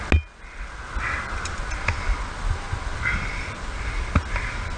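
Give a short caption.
Low rumble of wind and rubbing on a body-worn camera while a climber moves up a rock face, with the climber's breathing and effort noises.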